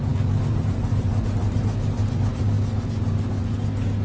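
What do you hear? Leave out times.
Wax crayon rubbing across paper in faint, scratchy colouring strokes, over a steady low hum.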